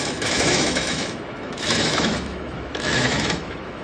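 A heavy fabric curtain being drawn back and lifted by hand, in three rasping, rustling pulls about a second apart.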